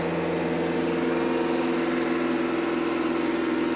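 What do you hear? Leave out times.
TYM tractor's diesel engine running steadily under load, driving a bush hog rotary cutter, heard from inside the tractor cab.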